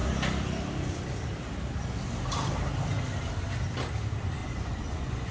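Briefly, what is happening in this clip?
Battered banana slices deep-frying in a wok of hot oil, over a steady low rumble. A few sharp clinks of the metal frying utensil against the wok.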